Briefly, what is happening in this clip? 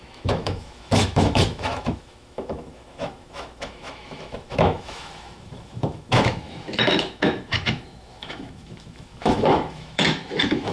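Cordless drill driving a 2 1/4-inch hole saw through the thick polyethylene wall of an RV holding tank.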